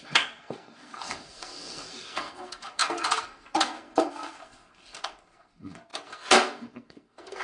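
Clattering and knocking of a metal folding frame being dragged out and set up, with a longer scrape about one and a half seconds in and the loudest knock near the end.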